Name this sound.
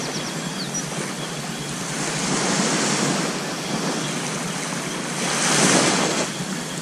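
waves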